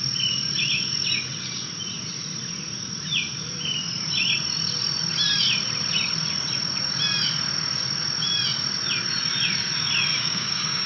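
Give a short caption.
Outdoor evening ambience: a steady high-pitched insect trill with many short, scattered bird chirps over it.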